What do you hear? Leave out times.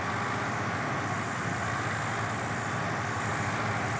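Several diesel farm tractors, a Swaraj 744 FE among them, running together in a steady mixed engine drone with a heavy low rumble while they are hitched in a chain to pull out a stuck combine harvester.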